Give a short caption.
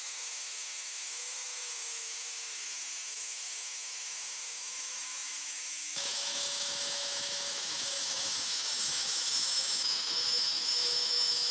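Angle grinder spinning a sanding disc on a foam backing pad, sanding a pine block with a steady high whine.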